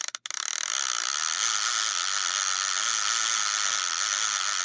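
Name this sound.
sound effect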